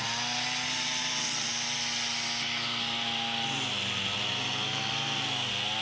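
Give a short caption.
Two-stroke string trimmer (weed eater) running at high speed.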